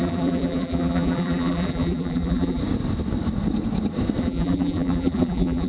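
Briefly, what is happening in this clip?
Can-Am Maverick X3's turbocharged three-cylinder engine running at trail speed under changing throttle, with steady tyre and drivetrain rumble on the dirt track.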